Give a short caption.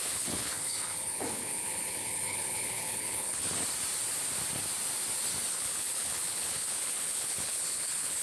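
CNC plasma cutter's 60 A air-plasma arc cutting 1.6 mm aluminium sheet: a loud, steady hiss.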